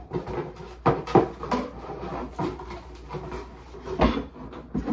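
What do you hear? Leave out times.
A cardboard shipping box and its packaging being handled: rustling, scraping and a run of knocks.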